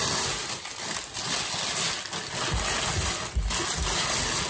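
Brown packing paper crinkling and rustling as it is unwrapped by hand, with a few dull low bumps from handling in the second half.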